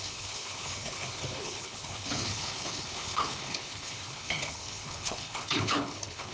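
Pieces of gulai-coated mackerel tuna sizzling as they are set on a hot wire grill rack over a stovetop burner, with a few sharp clicks of metal tongs against the rack.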